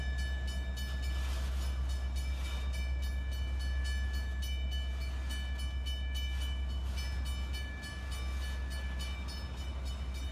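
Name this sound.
freight train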